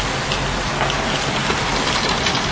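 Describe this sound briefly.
Handling noise from a DVD box set and its discs held close to the microphone: soft rustling with a few scattered light clicks, over a steady low hum.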